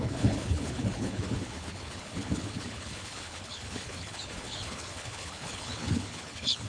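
Thunder rumbling, then a steady hiss of rain. Short high chirps of cockatiels sound over the rain from about two seconds in, with a few more near the end.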